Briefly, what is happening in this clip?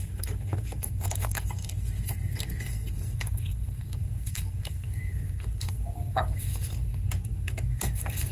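Scattered small clicks, taps and rustles of gloved hands and a small screwdriver working inside an open MacBook Air.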